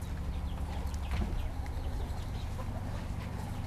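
Chickens clucking faintly, in short scattered calls over a low steady rumble.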